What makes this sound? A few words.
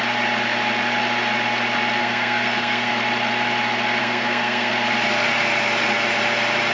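metal lathe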